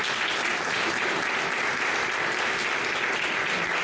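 Small audience applauding, a dense steady clapping that holds at an even level.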